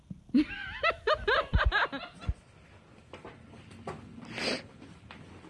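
A person laughing in a quick run of high-pitched ha-ha bursts that lasts under two seconds, with a couple of dull low thumps in it; a short breathy rush of air follows about halfway through.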